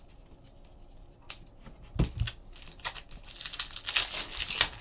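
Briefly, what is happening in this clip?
2014-15 Panini Threads basketball trading cards being flipped through by hand: quick clicks as the cards flick and slide against one another.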